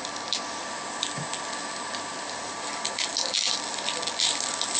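A spatula stirring cooked rice into beetroot masala in a nonstick frying pan. There are a few faint taps at first, then from about three seconds in, soft scraping and clicks of the spatula against the pan.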